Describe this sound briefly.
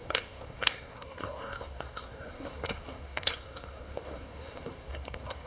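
Close-miked chewing and biting of boiled velvet bean (mucuna) seeds, heard as irregular sharp mouth clicks and soft crunches. Now and then comes the sound of the pods being split open by hand.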